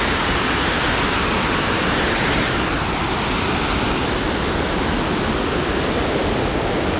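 Steady rush of a mountain creek's whitewater cascade, an even unbroken noise.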